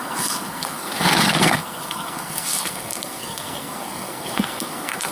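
A horse vocalises once, loud and about half a second long, about one and a half seconds in. A few faint sharp clicks follow near the end.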